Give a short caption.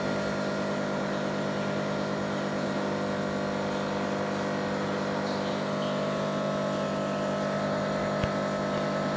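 Steady electrical hum of aquarium equipment, made of several fixed tones at an even level.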